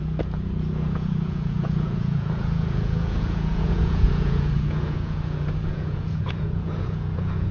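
Motorcycle engine running, with a steady low hum and a hiss that swells through the middle and eases off toward the end. A single sharp knock comes a little past four seconds in.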